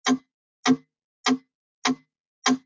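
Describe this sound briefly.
Wooden mechanical metronome ticking at 100 beats per minute: sharp, evenly spaced clicks, each of about the same strength, with silence between them.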